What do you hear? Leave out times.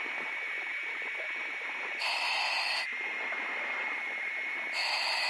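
A diver's breathing inside a diving helmet.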